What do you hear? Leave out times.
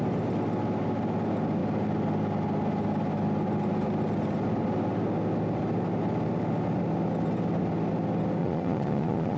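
Cabin noise of a 2012 Gillig diesel-electric hybrid bus running at freeway speed.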